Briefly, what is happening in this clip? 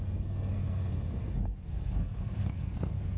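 Touring motorcycle engine running at low speed, a steady low rumble.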